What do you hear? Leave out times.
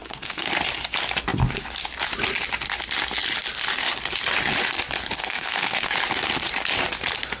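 Foil trading-card packs being handled and torn open.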